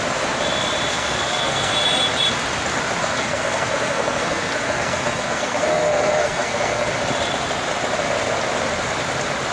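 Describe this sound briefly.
Street traffic in heavy rain: a steady hiss of rain and passing vehicles.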